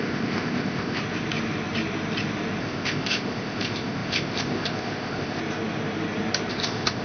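Snap-off utility knife trimming double-sided tape along the edge of a plastic frame: a scatter of short scratchy cuts and scrapes over a steady background hum, with a sharper tap near the end.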